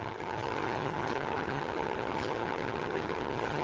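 Steady background noise with a faint steady hum, and no distinct sound standing out.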